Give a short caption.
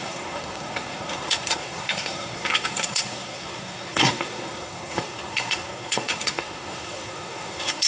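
Handling noises.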